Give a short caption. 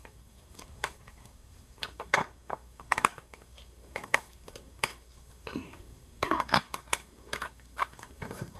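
Irregular plastic clicks and short scrapes from a screwdriver turning the screw in a solar light's plastic swivel-joint bracket, with the bracket handled and pivoted between turns.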